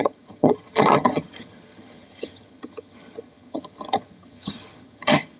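Light plastic-and-metal clicks and scrapes as a Crucial RAM module is slid into an iMac memory slot and pressed home. The loudest cluster comes about half a second in, and a short click near the end fits the module snapping into place.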